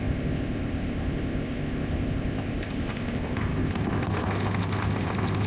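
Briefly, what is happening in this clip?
Steady low rumble of a car engine idling, heard from inside the car's cabin.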